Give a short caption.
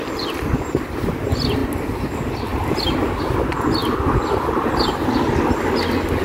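Small birds chirping repeatedly in short, high, falling notes over a low outdoor rumble.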